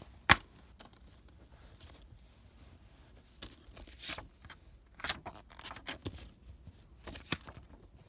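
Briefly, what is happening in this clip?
Hands unwrapping and opening a plastic Blu-ray case: irregular crinkling and tearing of plastic wrap and clicks of the case.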